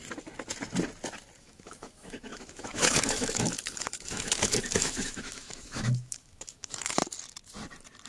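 A dog scratching and digging at the hole in a hollow tree where a fox has gone to ground, with dry wood and leaves crackling and tearing in irregular bursts, busiest in the middle.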